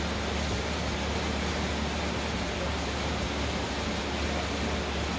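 Fan of an exercise air bike whooshing steadily as it is pedalled and pushed hard, with a low hum underneath.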